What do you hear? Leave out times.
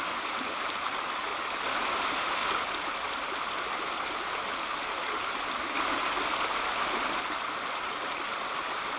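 Shallow, low-running creek flowing over rocks.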